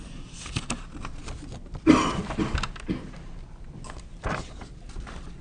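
Sheets of paper rustling and being handled as a page is turned to a fresh blank sheet, with a louder rustle a little over one and a half seconds in and a few light knocks and clicks around it.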